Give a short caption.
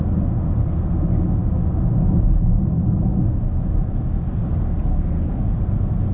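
Cabin sound of a Toyota Corolla with the 1.6 Valvematic four-cylinder petrol engine on the move: a steady low rumble of engine and road noise.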